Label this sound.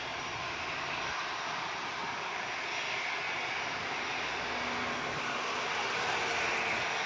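jet airliner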